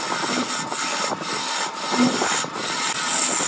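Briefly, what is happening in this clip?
Wood lathe turning a wood blank while a gouge cuts into it: a continuous scraping hiss of the tool peeling shavings, broken by frequent sharp ticks, over a faint steady whine of the lathe.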